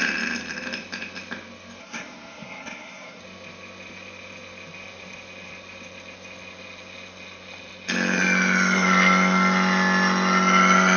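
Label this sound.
vacuum pump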